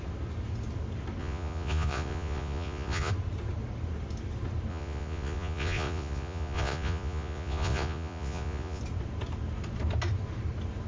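Computer keyboard keystrokes and mouse clicks, about six separate clicks spaced a second or more apart, over a low steady hum.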